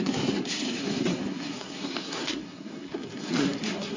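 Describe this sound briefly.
Thin lake ice cracking and crunching as a small rowboat is rowed through it: a steady crackle of ice plates breaking and scraping along the hull, with sharper cracks every so often.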